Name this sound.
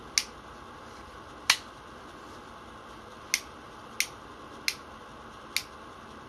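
replica revolver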